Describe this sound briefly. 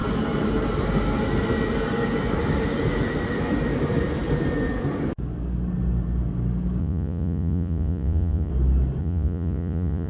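GWR Hitachi Intercity Express train moving slowly along the platform: wheel and rail noise with a whine from the traction gear that rises slowly in pitch as it gathers speed.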